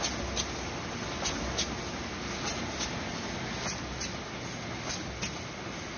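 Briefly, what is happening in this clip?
Moll Flexcut die-cutting and stripping machine running.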